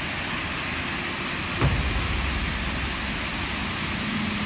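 Waterfall rushing: a steady, loud wash of falling water with a deep low rumble under it. A short low thump comes about one and a half seconds in.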